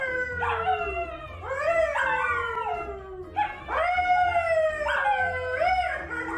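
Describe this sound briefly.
Two dogs, a pale Labrador-type dog and a brown poodle, howling together with a man howling along.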